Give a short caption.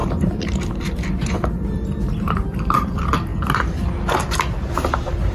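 A beagle puppy crunching dry kibble, with many sharp clicks and knocks of a plastic Nina Ottosson Dog Brick puzzle feeder.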